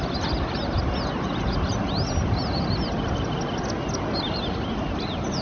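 Many small birds chirping at once: a dense run of short, high, overlapping chirps that never stops, over a steady low rumble.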